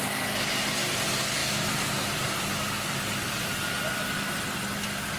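A motor vehicle engine running steadily with a low hum, gradually getting quieter.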